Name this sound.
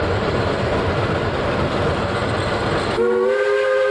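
steam whistle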